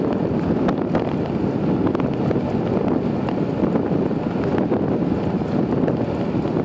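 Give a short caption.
Wind rushing over the microphone of a handlebar-mounted camera on a moving bicycle, a loud, steady buffeting.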